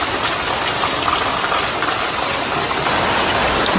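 Heavy rain falling steadily onto puddles and wet brick paving.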